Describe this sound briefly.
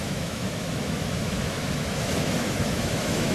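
Ocean surf breaking and washing toward the beach.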